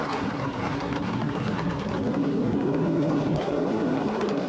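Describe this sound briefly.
Wooden roller coaster train running at speed over its track, heard from the front car: a continuous loud rumble and rattle of the train on the wooden track with rushing air, swelling and easing as it goes through drops and turns.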